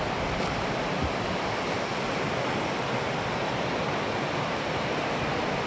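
Steady rushing of water in a rocky woodland stream, with wind buffeting the microphone. The sound cuts off abruptly near the end.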